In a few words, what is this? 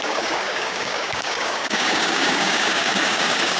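stream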